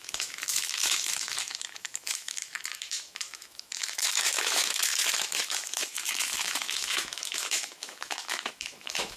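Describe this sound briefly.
Foil wrapper of a Pokémon card booster pack crinkling and tearing as it is opened, in several bursts.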